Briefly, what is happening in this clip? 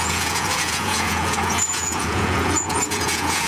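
Komatsu D31P crawler bulldozer's diesel engine running steadily as it pushes rocky soil, with the clatter of its steel tracks.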